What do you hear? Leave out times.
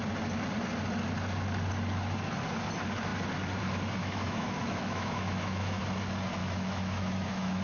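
Kubota DC70 combine harvester's diesel engine running steadily under load while it cuts rice: a loud, even drone.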